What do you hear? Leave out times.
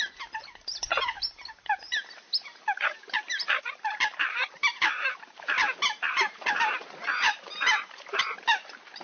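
Eurasian coots calling.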